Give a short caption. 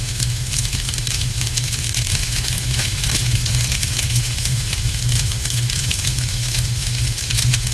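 Wood fire crackling steadily, with dense, irregular small pops and snaps over a steady low rumble.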